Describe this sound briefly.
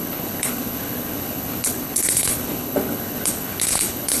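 Micrometer ratchet thimble clicking as the spindle is closed on the workpiece to take a measurement: quick runs of small sharp clicks, with single clicks between.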